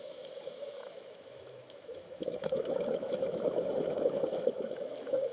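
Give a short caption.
Scuba regulator exhaust bubbles heard underwater.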